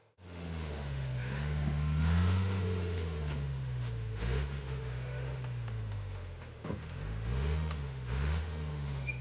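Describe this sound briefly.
A Willys-style 4x4 jeep's engine revving up and down over and over as it works through deep mud on an off-road course.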